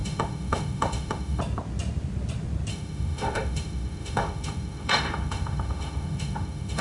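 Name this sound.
clicks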